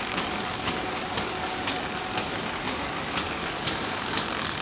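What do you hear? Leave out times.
Automatic paper shopping bag making machine running.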